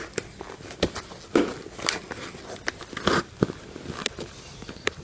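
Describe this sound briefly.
Irregular clicks, taps and rustles of a motorcycle helmet's padded fabric liner being pushed and tucked into the shell by hand.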